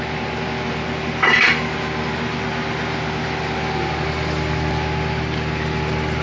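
Steady electric hum of an aquarium pump or filter running, with several fixed tones. About one and a half seconds in there is one brief, loud, sharp sound.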